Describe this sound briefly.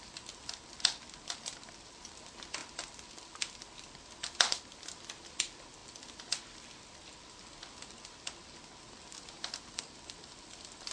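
Wood fire crackling in an open hearth.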